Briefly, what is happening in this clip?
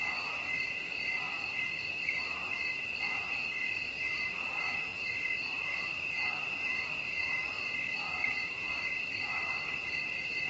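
Evening chorus of crickets trilling steadily and high.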